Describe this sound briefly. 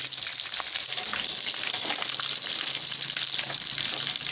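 Potato patties deep-frying in hot oil in a metal kadhai, a steady sizzle, with a metal skimmer scraping and clicking against the pan as they are turned.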